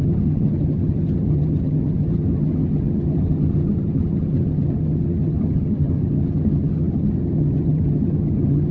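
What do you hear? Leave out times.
Airbus A321 heard from inside the cabin on its takeoff roll: jet engines at takeoff power with the rumble of the wheels on the runway. It is a steady, loud, low rumble.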